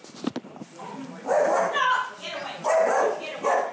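A dog barking several times close to the microphone, starting about one and a half seconds in.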